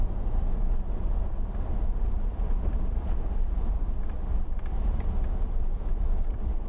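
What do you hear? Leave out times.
Car engine and tyre noise heard from inside the cabin while driving: a steady low rumble with an even hum, no change in pace.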